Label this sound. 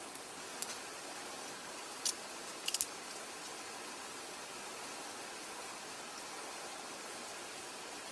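campfire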